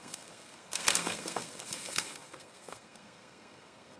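A tarp being shaken out and flapping: a burst of crackling, flapping fabric about a second in, lasting roughly two seconds, over a steady hiss of wind.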